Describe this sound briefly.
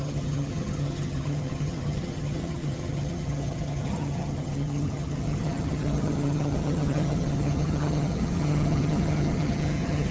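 Car engines running in slow traffic, led by the V8 of a classic Chevrolet Camaro SS alongside.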